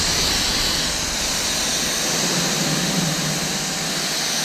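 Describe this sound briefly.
Kranzle 1122TST electric pressure washer spraying water over a car, a steady loud hiss of spray with a faint hum beneath.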